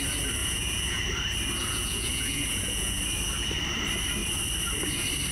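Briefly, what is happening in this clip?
Night insect chorus: crickets trilling steadily on high, even notes.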